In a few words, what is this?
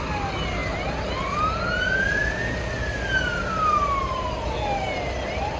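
siren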